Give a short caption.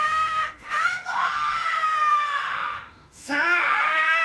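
A man's voice yelling at the top of his lungs in two long, drawn-out shouts.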